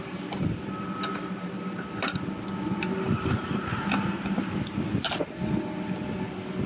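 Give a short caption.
Gloved hands handling the oily inner assembly of an X-ray tube housing: scattered small clicks and knocks of hard plastic and metal parts.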